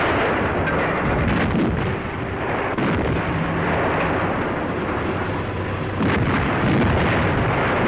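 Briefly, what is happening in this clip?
Heavy long-range artillery gun firing: several booms.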